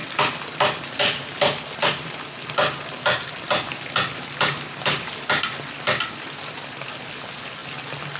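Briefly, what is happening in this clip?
Hammer driving nails into wooden planks.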